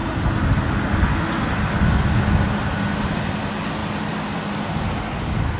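Steady road-traffic rumble with tyre noise and a low hum, passing vehicles swelling and fading within it.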